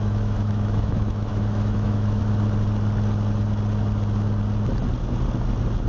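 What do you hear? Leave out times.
2006 Dodge Viper SRT-10's 8.3-litre V10 accelerating up through the gears.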